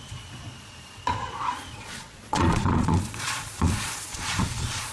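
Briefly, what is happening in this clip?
Mooli paratha sizzling in oil on a flat non-stick tawa.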